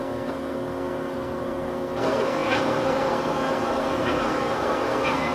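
Marvel 81A 11PC vertical band saw running through its automatic cycle: a steady hum with several fixed tones. About two seconds in, a louder, rougher running sound comes on and holds steady, with a few brief high squeaks over it.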